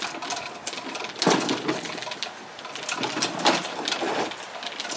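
Plastic toy wagon being pulled and pushed over brick pavers, its hard plastic wheels and body rattling and clattering, louder about one and a half seconds in and again near the middle.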